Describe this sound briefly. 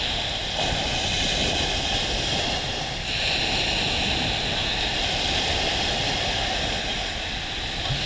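Small waves washing up on a sandy beach.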